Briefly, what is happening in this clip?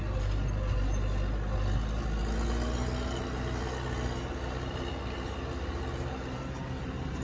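Massey Ferguson 3060 tractor's diesel engine running steadily under load, heard from inside the cab. The engine note rises slightly late on.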